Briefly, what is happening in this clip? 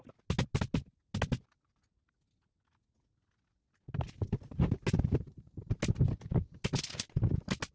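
Pneumatic framing nailer firing repeatedly, driving nails through OSB sheathing into a 2x4 wall frame: sharp shots in quick runs.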